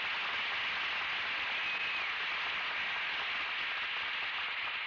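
Studio audience applauding, a dense steady clapping that begins to fade away near the end.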